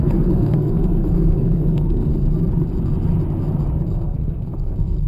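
Steady drone of a car's engine and tyres on the road, heard from inside the cabin through a dashcam, with a faint click about one and a half seconds in.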